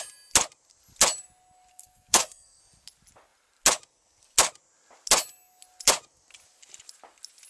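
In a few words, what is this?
pistol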